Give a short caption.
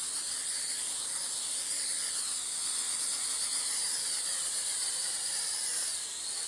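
Small brushed-motor toy quadcopter (FQ777 Mantis) running, its motors and propellers giving a steady high-pitched whine that shifts as it moves.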